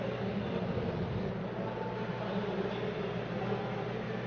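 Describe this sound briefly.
Steady background noise of a busy event hall.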